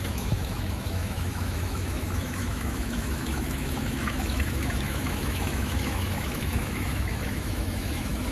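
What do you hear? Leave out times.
Steady trickle of water from a small ornamental stream running among rocks and plants.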